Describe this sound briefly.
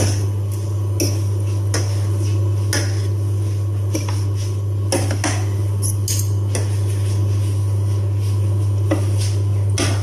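Steady low hum of an induction cooktop heating oil in a nonstick frying pan.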